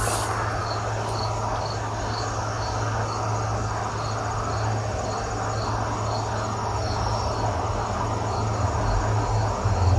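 Cricket chirping at an even pace of about two chirps a second, over a steady low hum that swells briefly near the end.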